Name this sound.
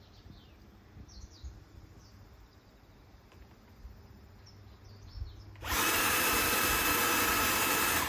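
vacuum cleaner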